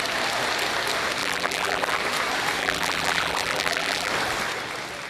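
Large audience clapping steadily, fading out near the end.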